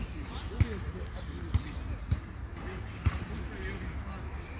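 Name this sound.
outdoor ambience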